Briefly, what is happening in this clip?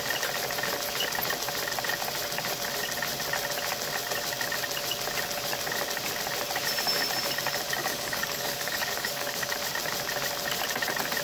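Metalworking lathe running with a high-speed-steel tool fed slowly through an interrupted cut across a facemill arbour's drive keys: a steady machine hum with the tool knocking as it meets the keys.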